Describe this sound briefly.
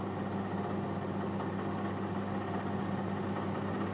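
Milling machine running steadily at about 500 RPM while a shop-ground tungsten carbide D-bit cuts into a hardened high-carbon steel file: an even motor hum under a steady cutting hiss.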